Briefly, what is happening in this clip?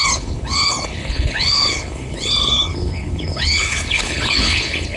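Tabby kittens mewing.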